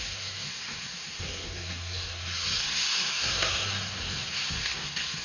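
Hot fried masala sizzling in a wok as puréed spinach is poured onto it and stirred in with a wooden spatula. A steady frying hiss runs throughout, swelling about two and a half seconds in.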